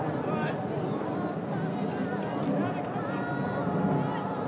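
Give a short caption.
Indistinct talk from onlookers over the hoofbeats of a four-horse carriage team driven at speed through a marathon obstacle, at a steady level throughout.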